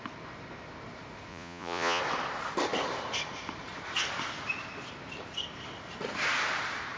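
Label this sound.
footsteps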